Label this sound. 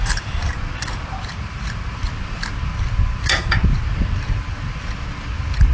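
thread tap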